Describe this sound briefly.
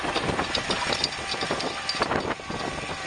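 Kubota 2710HSD compact tractor's four-cylinder diesel engine running steadily as the tractor drives along.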